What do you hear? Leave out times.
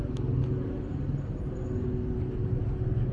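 Street traffic: a low rumble of motor-vehicle engines.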